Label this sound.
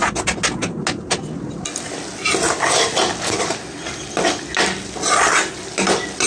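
stirring pan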